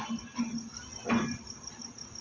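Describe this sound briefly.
Crickets chirping steadily.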